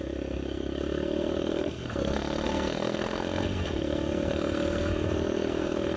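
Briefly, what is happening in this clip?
Engine of a small vehicle riding along a rough woodland road, its pitch climbing and dropping again and again as the throttle opens and the gears change, with rattling and road noise underneath.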